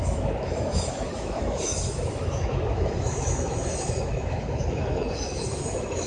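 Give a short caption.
Freight train of autorack cars rolling past: a steady rumble of steel wheels on rail.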